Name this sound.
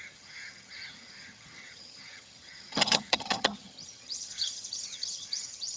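air rifle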